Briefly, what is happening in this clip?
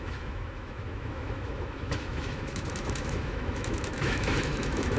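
ČD class 751 diesel locomotive with its six-cylinder ČKD engine, hauling a freight train past: the engine grows louder as it approaches, and the wagons' wheels click over the rail joints.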